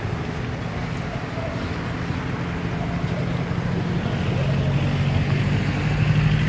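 Road traffic: a steady rushing wash with a low engine hum from passing vehicles that grows louder over the last few seconds.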